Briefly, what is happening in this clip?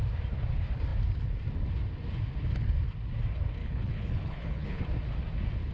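Wind buffeting the microphone of a camera on a moving bicycle, a steady heavy rumble mixed with street traffic noise.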